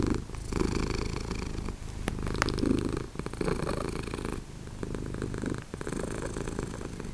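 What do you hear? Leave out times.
Domestic cat purring close to the microphone while having its chin scratched.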